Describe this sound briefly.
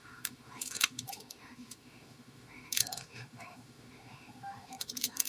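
Two pliers clicking and scraping against a brass compression fitting as it is tightened onto a braided water line.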